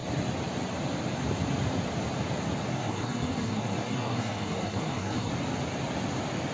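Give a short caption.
River water pouring over a weir and churning below it.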